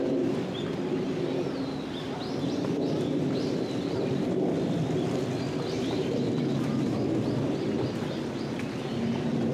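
A stream flowing steadily with a continuous low rush of water, and small birds giving a run of short, high chirps from about one and a half to four and a half seconds in.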